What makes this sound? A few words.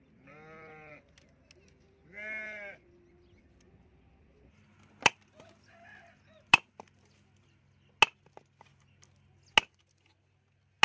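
hammer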